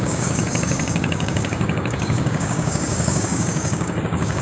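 Steady low rumble, with a fast, even ticking from a Ryobi 6000 spinning reel starting about half a second in as a hooked fish is played on the rod.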